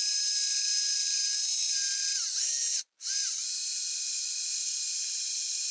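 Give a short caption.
Bosch cordless drill running under load as it drills into a steel bracket.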